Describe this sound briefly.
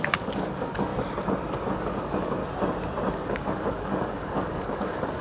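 Wind buffeting the microphone: a steady low rumble.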